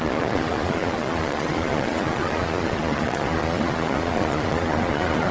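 Steady rushing outdoor noise, mostly wind on the microphone over the general hum of the city, with no distinct events.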